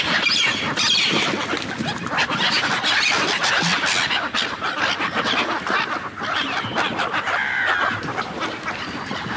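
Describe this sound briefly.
A large flock of gulls calling together in a dense, continuous chorus of overlapping squawks, in a feeding frenzy over a netted catch of sardines.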